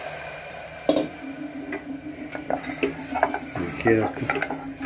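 Wooden spatula stirring rice, peas and freshly added water in a steel pressure cooker, with scattered knocks and scrapes against the pot. The noise of the water just poured in fades away in the first second.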